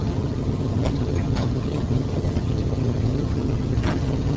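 Festival dumplings frying gently in oil in a cast iron skillet on lowered heat: a faint steady hiss with a few soft ticks, over a steady low hum. A metal clink of a fork against the pan comes right at the start.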